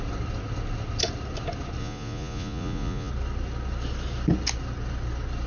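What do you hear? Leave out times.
Handling knocks at a small glass tank with a magnet.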